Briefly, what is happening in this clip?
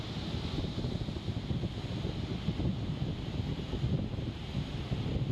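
Floodwater rushing through the open spillway gates of a dam, a steady churning rush of water, with wind buffeting the microphone.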